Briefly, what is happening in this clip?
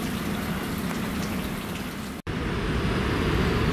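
Rain dripping, scattered drop ticks over a steady low hum.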